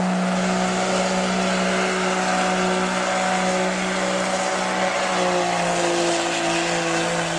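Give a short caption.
Diesel pickup engine at full throttle pulling the weight-transfer sled.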